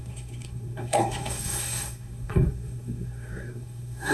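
A sharp tap about a second in and a duller thump a second and a half later, from a plastic squeeze bottle of acrylic paint being handled and set down, over a faint steady hum.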